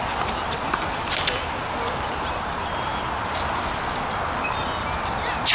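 Tennis balls being struck and bouncing on a hard court: a sharp pop about a second in, a few fainter knocks, and another sharp pop near the end, over a steady background hiss.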